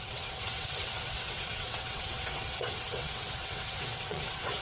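Diced onion and garlic sizzling steadily as they fry in a sauté pan, being browned. A wooden spoon stirs them, with a few faint clicks against the pan.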